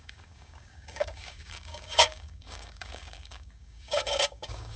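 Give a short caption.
Camping gear being handled: aluminium mess tins and other cookware clink and knock as they are set down on rock, with two sharp metal clinks standing out.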